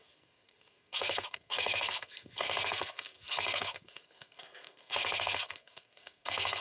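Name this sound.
airsoft rifle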